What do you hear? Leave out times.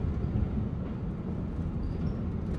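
Car engine and road noise heard from inside the cabin at city speeds.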